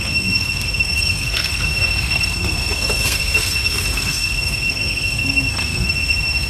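Steady high-pitched insect drone with an even low rumble beneath it, and a few faint ticks.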